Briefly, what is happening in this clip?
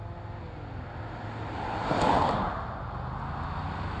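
Motorcycles and cars of a race convoy driving past at road level.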